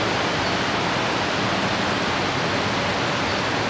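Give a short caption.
Torrential rain falling, a steady loud hiss with no breaks.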